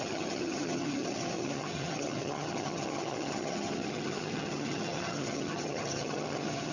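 Metal lathe running while a carbide-tipped tool faces a turned metal part, peeling off long stringy chips. It makes a steady machine running noise with a high cutting hiss that swells twice in the first half.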